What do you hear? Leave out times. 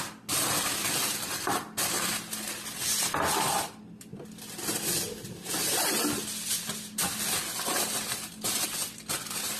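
Disposable aluminium foil food containers and lids being handled: foil crinkling and clattering in irregular bursts as the lids are pressed on and crimped down.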